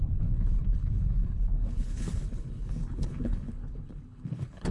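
Heavy low rumble of a car driving, heard from inside the cabin; it slowly eases off, and a few sharp clicks come near the end.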